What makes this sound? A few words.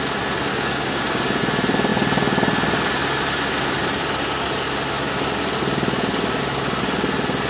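aircraft engine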